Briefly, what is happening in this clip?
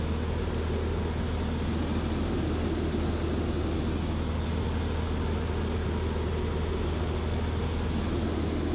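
Piper PA-28 Archer's four-cylinder Lycoming engine and propeller droning steadily in flight, heard inside the cabin as a constant low hum with wind and airframe noise.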